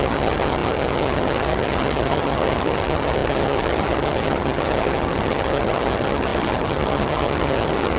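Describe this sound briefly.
Waterfall: a steady, even rush of water pouring over rock.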